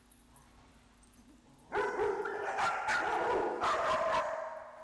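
Dogs barking and yipping in play, a loud run of barks starting about two seconds in and lasting about two and a half seconds before it fades.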